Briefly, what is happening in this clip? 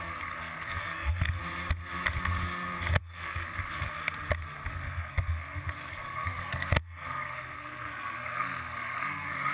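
Snowmobile engine running steadily as the sled travels a trail.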